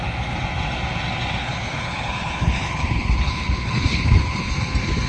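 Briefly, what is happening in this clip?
New Holland TD75D tractor running at a distance while it works the field, heard as a steady high whine over a low, uneven rumble.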